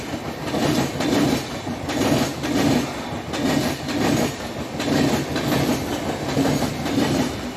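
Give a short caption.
Express passenger train passing at restricted speed, its wheels clattering over rail joints in a steady repeating rhythm.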